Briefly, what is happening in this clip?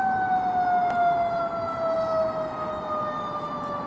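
Fire engine siren wailing.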